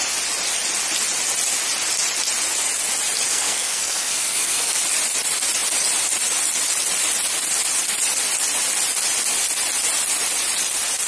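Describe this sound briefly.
Heavy rain falling steadily on broad-leaved tropical plants and trees, an even hiss of drops on the leaves.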